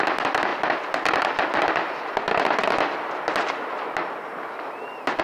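Aerial fireworks going off in a rapid barrage of sharp bangs and crackling, thinning about three seconds in to a few separate bangs and then trailing off.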